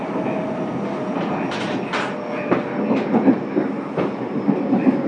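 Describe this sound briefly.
Fukuoka City Subway 2000 series train running, heard from inside the car: the whine of its Hitachi GTO inverter over wheel and rail noise with some rail-joint clicks. The whine holds steady.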